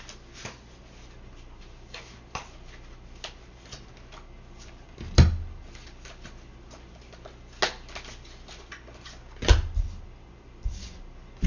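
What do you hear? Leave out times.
Tarot cards being shuffled and laid out on a table.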